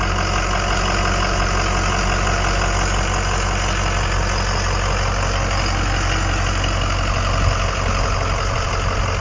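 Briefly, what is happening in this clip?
Ford 6.0 Powerstroke V8 turbodiesel fitted with a KC Stage 1 turbo, idling steadily.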